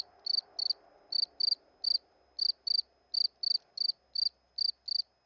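European field cricket calling: a steady series of short, high-pitched chirps, about two to three a second.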